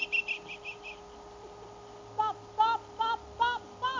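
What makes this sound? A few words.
whistle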